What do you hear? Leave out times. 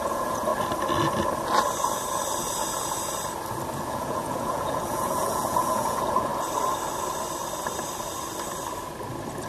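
Scuba diver breathing through a regulator underwater.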